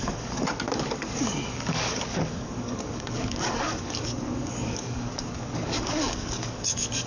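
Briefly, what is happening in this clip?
Nylon tool bag being unzipped and rummaged through: rasping zipper strokes, fabric rustling and tools clicking and clattering, over a steady low hum.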